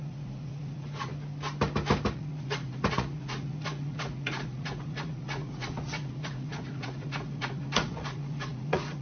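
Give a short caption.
Knife chopping cilantro on a cutting board.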